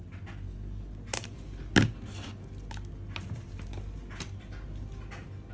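Sharp clicks and taps of craft tools and glitter fabric being handled on a cutting mat: two loud clicks about one and a half and two seconds in, then a few lighter ticks. A tumble dryer runs with a steady low hum underneath.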